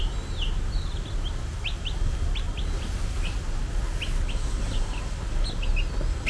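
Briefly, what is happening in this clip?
Baby chick peeping: short, high peeps that fall in pitch, repeated irregularly throughout, over a steady low rumble.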